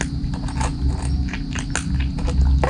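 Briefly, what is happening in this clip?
Cat crunching and chewing food from a stainless steel bowl.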